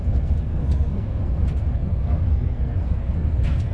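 Steady low rumble of a CP Intercidades passenger coach running along the line, heard from inside the carriage, with a few faint clicks.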